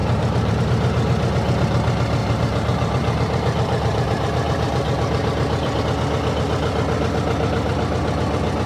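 Tractor engine idling steadily, with an even, fast pulsing beat.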